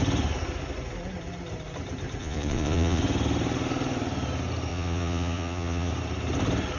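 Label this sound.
golf cart engine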